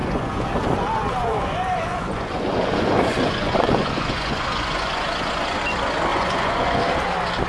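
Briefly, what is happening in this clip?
Vehicles in a slow parade procession running, with voices and scattered calls from people on the floats over a steady hubbub.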